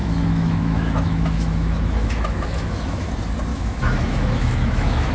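Caged birds calling, with low cooing for about two seconds near the start, over a steady low rumble.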